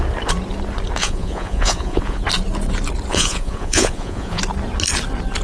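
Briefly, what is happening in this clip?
Close-miked chewing of stir-fried noodles, with moist smacking and many small mouth clicks.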